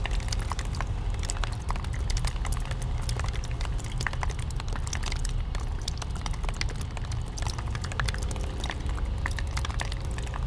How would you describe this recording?
some wet, slushy snow melting off a roof and dripping into a puddle at the base of a concrete block wall. I'm walking on what's left of the crunchy snow and ice. We can hear some construction noises reflected off the wall. Recorded with an Olympus LS-10 and LOM mikroUši + windbubbles